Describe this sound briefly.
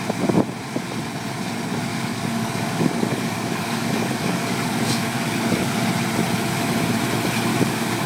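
Claas Lexion 600 combine harvester running steadily under load while harvesting and unloading wheat, a dense machine drone with engine tones that grows gradually louder.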